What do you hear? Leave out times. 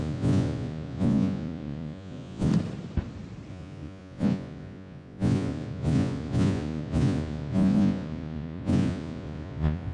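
Bruscella aerial firework shells bursting one after another in an irregular string of sharp bangs, each with a short echoing tail.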